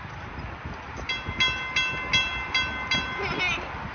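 Mechanical railroad crossing bell ringing: about six strikes, just under three a second, each ringing on. It starts about a third of the way in and stops near the end.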